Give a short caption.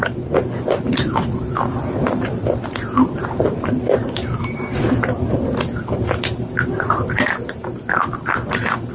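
Slate pencils being bitten and chewed close to the microphone: a run of sharp, brittle crunches and snaps.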